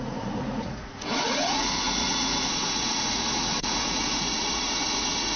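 Hercus PC200 benchtop CNC lathe spindle spinning up, with a brief rising whine about a second in, then running steadily at speed with a loud steady hiss and low hum.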